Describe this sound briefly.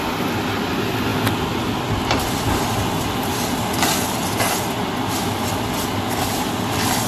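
Rice, onion, garlic and sliced carrots frying in a nonstick pan with a steady sizzle, the rice being toasted until brown.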